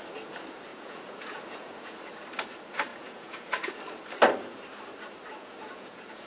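A handful of sharp, irregular taps, about six, the loudest about four seconds in, over a faint steady hiss.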